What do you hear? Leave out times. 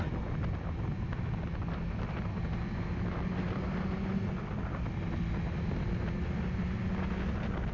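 BMW HP4's inline-four engine running at a steady speed under heavy wind noise.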